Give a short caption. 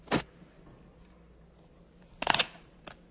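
Handling noise from a phone being adjusted as it starts recording: a series of sharp clicks and knocks.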